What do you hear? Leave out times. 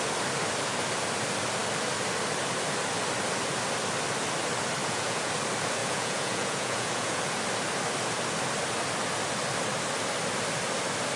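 Steady rush of flowing river water: an even hiss that holds at one level throughout.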